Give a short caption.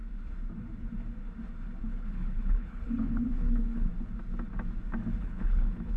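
Water rushing along a Stiletto 27 catamaran's hull under sail at about nine knots, with wind buffeting the microphone as a steady low rumble.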